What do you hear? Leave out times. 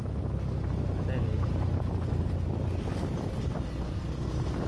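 Wind buffeting the microphone on a moving motorcycle, a steady deep rush with the bike's road and engine noise underneath.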